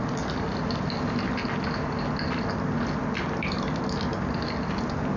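A person eating Top Ramen noodles close to the microphone: soft wet chewing and slurping with many small clicks, over a steady low hum.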